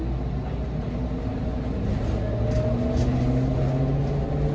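Articulated electric trolleybus (New Flyer XT60) accelerating, its traction motor whining in several tones that rise steadily in pitch as speed builds, over a low road rumble.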